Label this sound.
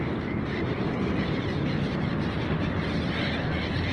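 gull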